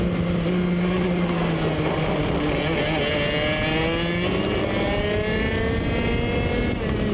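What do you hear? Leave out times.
BMB KF2 125 cc two-stroke kart engine at racing speed, heard from onboard, its pitch climbing and dropping over and over as the kart accelerates out of corners and slows into them.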